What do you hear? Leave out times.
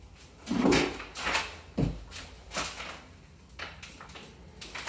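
Irregular clunks, knocks and scrapes of wood and metal as a heavy cast iron radiator is levered and shifted on stacked wooden blocks, with a few heavier thumps among them.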